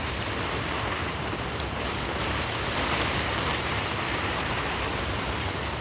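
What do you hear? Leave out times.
Plane iron rubbed back and forth on a wet sharpening stone to take off the burr: a gritty scraping over a steady rushing hiss.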